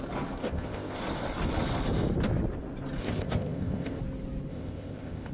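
Wind buffeting the microphone and water rushing along the hull of a sailboat under way, a steady noisy rumble that swells for about a second midway, with a faint steady hum underneath.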